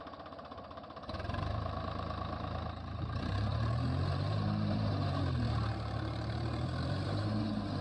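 Swaraj 744 tractor's three-cylinder diesel engine revving up about a second in and pulling hard under load as the tractor drives its sunken rear wheel out of loose sand. The pitch rises to its loudest stretch, then settles a little lower about five and a half seconds in.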